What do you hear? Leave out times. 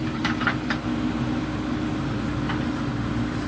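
JCB 3DX backhoe loader's diesel engine running steadily under load as the backhoe digs and swings soil, with a few sharp knocks from the bucket and stones.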